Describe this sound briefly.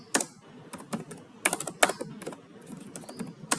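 Computer keyboard typing: irregular keystroke clicks, some in quick runs and some singly with short pauses.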